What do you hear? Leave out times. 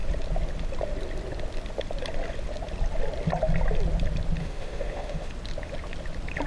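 Underwater sound heard through a GoPro's waterproof housing: muffled water sloshing and gurgling over a low rumble, with scattered faint clicks.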